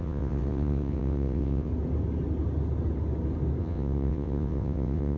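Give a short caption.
Jet airliner cabin noise in cruise, heard from a window seat: a loud, steady rush of engine and airflow noise, heavy in the low end, with a faint steady hum.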